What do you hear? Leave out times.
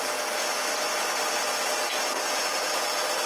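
Steady hiss with a faint hum throughout, broken by a few scattered sharp crunches as a Shar-Pei puppy chews a raw chicken rib.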